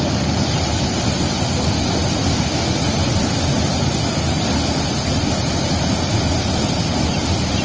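Muddy floodwater rushing and churning, spilling over a collapsed earth bank: a steady, unbroken rush.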